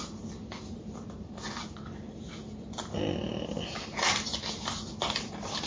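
Small cardboard box and paper packaging being handled and opened: faint rustling and scraping of paperboard, with a few sharp clicks and taps in the second half, over a steady low hum.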